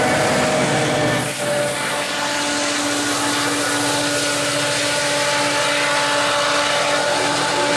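GO Transit MP40 diesel locomotive running loud and steady under power, a heavy drone with a few steady whining tones over it. The sound changes abruptly about one and a half seconds in.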